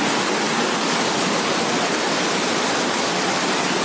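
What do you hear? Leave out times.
Steady rushing of a mountain stream running over rocky rapids.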